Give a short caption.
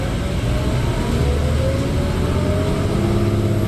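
Cabin sound of a 2008 New Flyer D40LFR city bus with a Cummins ISL diesel and Allison B400R automatic transmission.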